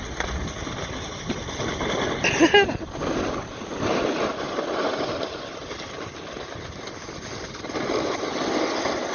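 Snowboards sliding and scraping over packed snow on a ski run: a continuous rough hiss that swells and eases as the riders carve.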